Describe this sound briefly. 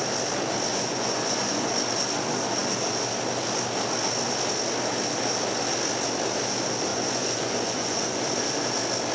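Four-engine turboprops of a ski-equipped LC-130 Hercules running steadily.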